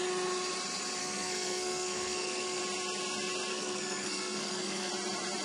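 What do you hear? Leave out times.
Vacuum transfer machine running steadily while it empties pickled carrots and brine onto a stainless-steel chute: a loud, even machine noise with a constant hum.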